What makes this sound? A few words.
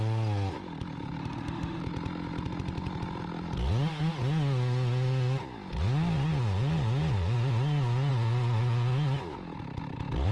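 chainsaw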